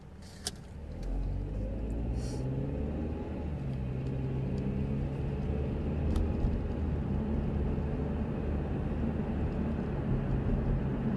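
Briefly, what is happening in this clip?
Car engine and road noise heard from inside the cabin as the car pulls away: after a few light clicks.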